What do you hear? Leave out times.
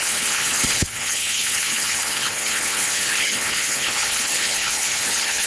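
Turkey bacon sizzling in hot oil in a frying pan, a loud, steady sizzle.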